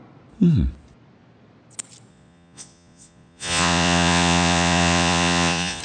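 A few light clicks, then a small Honda Super Cub-style motorcycle engine starts abruptly and runs steadily for about two seconds before dying away.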